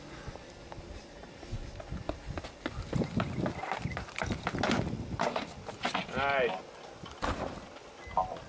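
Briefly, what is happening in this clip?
A pole vaulter's run-up on the runway.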